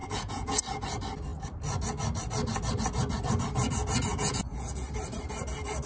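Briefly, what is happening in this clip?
Bench buffer motor running steadily with its buffing wheel spinning.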